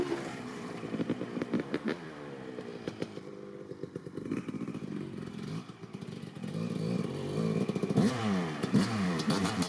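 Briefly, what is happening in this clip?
1995 Honda CR250R's 250cc single-cylinder two-stroke engine, with a Pro Circuit R-304 Shorty silencer, revving hard as the dirt bike accelerates, its pitch rising and falling quickly with the throttle.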